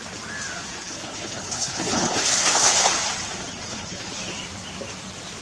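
Outdoor pond-side ambience with faint bird chirps, and a brief hissing rush of noise about two seconds in that lasts about a second.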